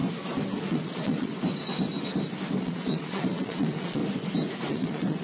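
Samba batucada percussion ensemble playing a fast, steady, dense groove. A short high whistle sounds about one and a half seconds in.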